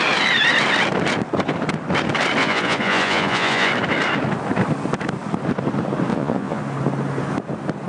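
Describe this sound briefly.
Wind buffeting the microphone over the road noise of a car driving in traffic, with a wavering high whistle that comes and goes.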